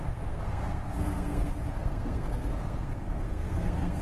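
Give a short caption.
A truck's engine drones steadily at speed, heard from inside the cab, with tyre and road noise over it.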